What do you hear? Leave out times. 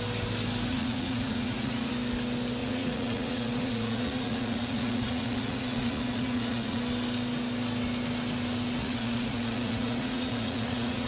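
Texture sprayer running: its motor hums steadily at one pitch while the hose-fed spray gun hisses, spraying texture onto the walls and ceiling.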